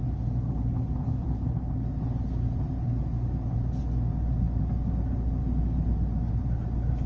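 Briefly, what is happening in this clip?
Steady low hum and rumble inside a Taiwan Railway EMU900 commuter train car, with several steady tones from the car's running equipment.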